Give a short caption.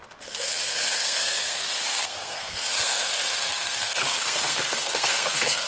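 Chopped vegetables frying in hot oil in a pot on a gas stove.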